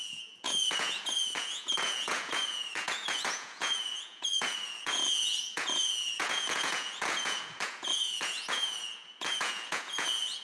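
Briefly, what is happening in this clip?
A 300-shot Saturn missile battery firing in quick succession: each small rocket goes up with a short whistle and ends in a sharp crack, one after another without let-up.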